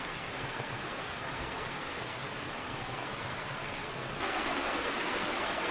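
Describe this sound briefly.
A shallow mountain stream running over rocks.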